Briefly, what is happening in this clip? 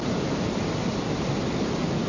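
Steady roar of rushing, falling water at Niagara's Horseshoe Falls, with wind buffeting the microphone.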